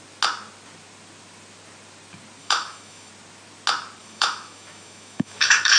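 Five short, sharp clicks spread unevenly over about five seconds: small toy snowballs hitting hard plastic Playmobil figures and the floor.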